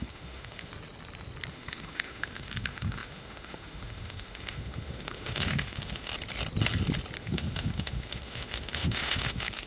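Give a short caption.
Molten lava engulfing a ruptured aluminium energy-drink can: dense crackling and sizzling as the can's liquid boils off.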